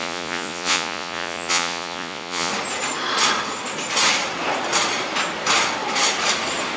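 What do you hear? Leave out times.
Freight train of tank wagons rolling past, a steady rolling rumble with the wheels clacking over rail joints.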